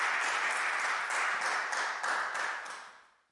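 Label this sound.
applause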